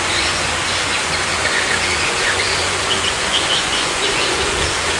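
Steady outdoor background hiss with a low rumble underneath, and faint short bird chirps scattered through it.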